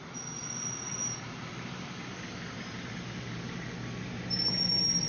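Car engine running steadily as a car rolls past at low speed, getting louder over the last second and a half. A thin high whistling tone sounds twice over it.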